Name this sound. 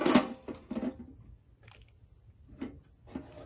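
grill lid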